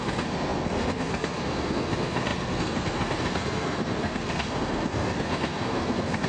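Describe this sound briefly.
Freight train rolling past a grade crossing: a steady, loud noise of wheels on rail that does not let up.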